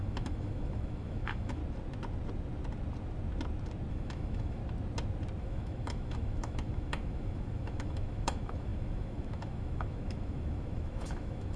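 Utility knife blade shaving and scraping molding flash off the teeth of a small molded gear, making irregular small clicks and scratches.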